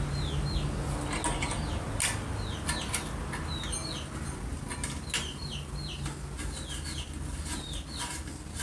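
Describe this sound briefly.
Small birds chirping over and over in short, quickly falling chirps. A few sharp clicks and taps of brass stove parts being handled.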